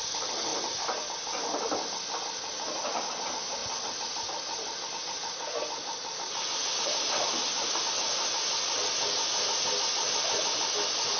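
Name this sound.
steam locomotive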